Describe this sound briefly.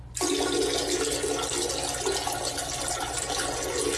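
Dog urinating into the water of a toilet bowl.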